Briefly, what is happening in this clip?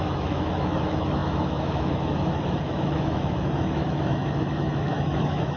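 Heavy truck's diesel engine pulling a multi-axle lowboy loaded with a mining excavator: a steady low engine drone under a constant rushing noise.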